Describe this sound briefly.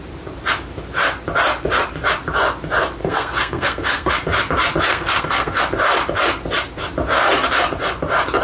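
Paintbrush strokes on stretched canvas.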